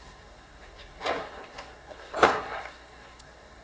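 Two brief handling sounds as the multimeter's test leads are picked up off the workbench: a soft rustle about a second in, then a sharper knock.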